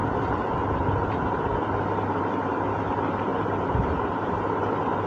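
Steady low hum and hiss of background noise, with one soft knock about four seconds in.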